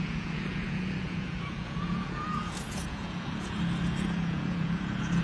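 Steady low engine hum, like a motor vehicle running nearby, over faint outdoor background noise.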